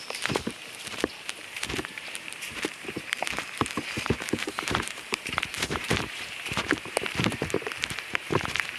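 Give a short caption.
Steady rain falling, with close raindrops striking in many quick, sharp taps.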